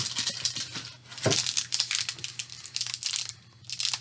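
Plastic snack packaging crinkling as it is handled, a dense crackle lasting about three and a half seconds, then a shorter spell near the end after a brief pause.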